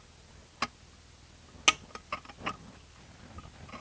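A few light, scattered clicks and taps as an X-Lock cutting disc is set onto a Makita X-Lock angle grinder's mount and fiddled into position; the loudest click comes about two seconds in.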